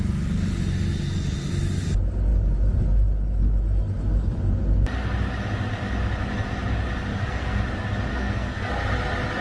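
Tor-M2 tracked air-defence vehicle's engine running. Outside it is a broad rumble; about two seconds in it turns to a deep, muffled rumble heard inside the driver's cab. From about five seconds it is a steady rumble with a thin, even high whine over it.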